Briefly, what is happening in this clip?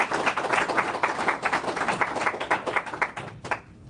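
A small audience applauding.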